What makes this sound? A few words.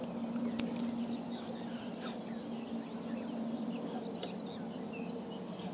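fishing reel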